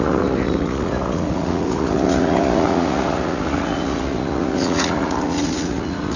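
A steady motor hum that holds one pitch throughout, with a few brief clicks and rustles about four and a half seconds in.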